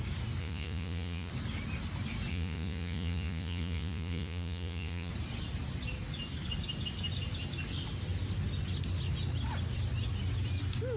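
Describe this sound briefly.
Outdoor ambience by a pond: a steady low rumble with birds chirping now and then.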